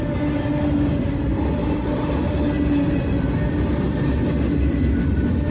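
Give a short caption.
Freight cars of a mixed manifest train (covered hoppers, a lumber flatcar, boxcars) rolling past at speed. Their wheels make a steady rumble and clatter on the rails, with a steady humming tone running through it.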